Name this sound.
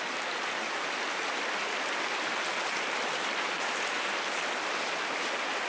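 water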